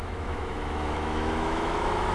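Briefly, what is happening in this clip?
Motorcycle engine running under way, its pitch climbing repeatedly as it accelerates and dropping back between, over a heavy low rumble of wind on the microphone.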